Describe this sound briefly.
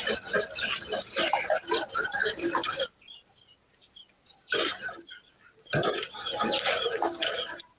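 Wire whisk scraping and clinking quickly against the sides and bottom of a stainless steel pot, beating eggs and sugar until the sugar dissolves.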